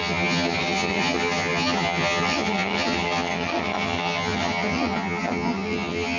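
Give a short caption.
Radio-controlled racing boat's motor running flat out with a high steady whine. It grows louder and climbs in pitch as the boat approaches.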